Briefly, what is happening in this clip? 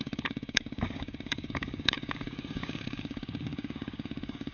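Yamaha dirt bike engine running steadily at low revs, with scattered clicks and knocks.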